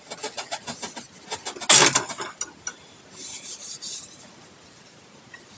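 Cloth rubbing along a burned ash axe handle in short strokes, with one sharp knock about two seconds in.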